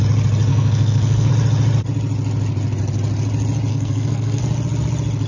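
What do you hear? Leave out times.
Monster truck ride truck's engine running as the truck drives.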